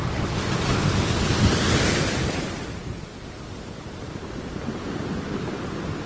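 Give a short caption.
Steady rush of wind and road noise heard from a moving vehicle on a highway.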